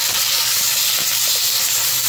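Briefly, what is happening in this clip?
Hanwoo chateaubriand tenderloin steak searing in hot oil in a frying pan.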